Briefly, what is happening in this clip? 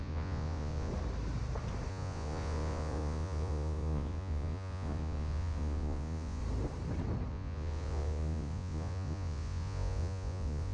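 Wind buffeting the microphone over the steady low drone of a rescue vessel's engines while towing, with the rush of its churning wake.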